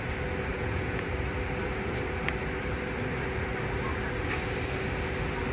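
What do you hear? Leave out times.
Cabin noise inside a city bus moving slowly in traffic: a steady engine and air-conditioning rumble with two held hum tones. A few short clicks and knocks sound.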